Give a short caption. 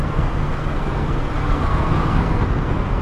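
Triumph Tiger Sport 660's three-cylinder engine running at a steady cruise under way, mixed with road and wind noise, with no revving or sudden changes.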